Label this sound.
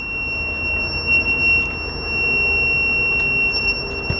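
multimeter beeper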